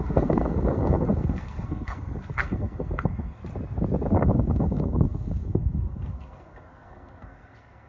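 Wind buffeting the microphone in two long gusts, then dying down to a quieter hiss about six seconds in, with a few faint clicks scattered through.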